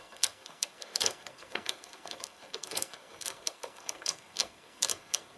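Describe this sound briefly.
Lock pick and tension wrench working in the keyway of a cheap brass padlock.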